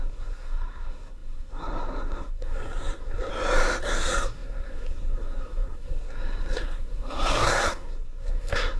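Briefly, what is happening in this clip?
A person breathing heavily.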